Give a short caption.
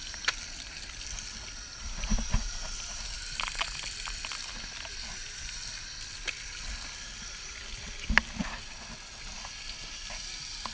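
Water from an outdoor foot-rinse shower running onto bare feet and a wooden deck: a steady hiss of running water with small splashes and taps.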